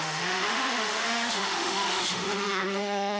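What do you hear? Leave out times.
Citroën C3 rally car's turbocharged four-cylinder engine at full throttle as the car passes.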